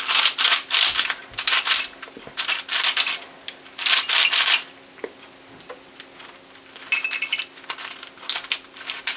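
Dayan Wheels of Wisdom puzzle being turned by hand: its plastic pieces click and clatter in quick bursts of turns with short pauses between. The puzzle is very oily and kind of locky, locking up now and then.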